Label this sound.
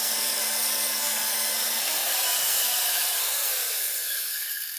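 machine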